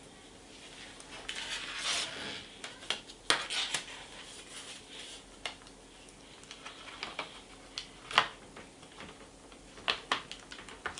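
Light handling clatter of Commodore 16 keyboard parts being reassembled: scattered small plastic clicks and taps, with a short rustle about one and a half seconds in and the sharpest click a little past the middle.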